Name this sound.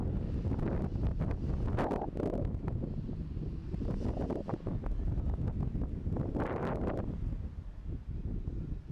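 wind noise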